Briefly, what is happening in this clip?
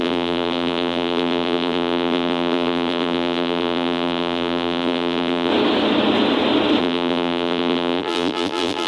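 Steady road and engine noise heard inside a moving bus.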